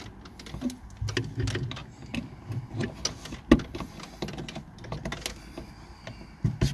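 Irregular plastic clicks and taps with cable rustle as a dash cam's power cable is handled and pushed into place at its windscreen mount, with one sharper click about three and a half seconds in and a busier run of clicks near the end.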